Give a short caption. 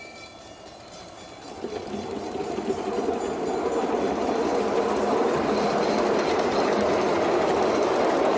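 Ride-on miniature train rolling across a steel truss bridge overhead.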